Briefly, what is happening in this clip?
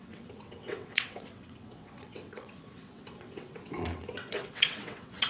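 Eating sounds: chewing and mouth clicks, with fingers working rice on a steel plate and some crunching of fresh green stalks. Many short sharp clicks are scattered throughout, with a couple of longer noisy crunching stretches.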